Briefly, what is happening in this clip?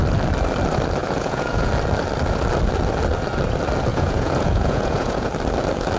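Steady babble of a football crowd, many voices blending together.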